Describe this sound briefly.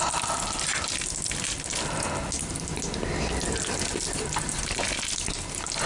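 Close-miked, wet eating sounds of sauce-coated stir-fried instant noodles, chewed and slurped, with many small clicks.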